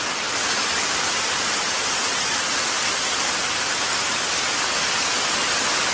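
Steady rain pouring down: an even hiss with no let-up.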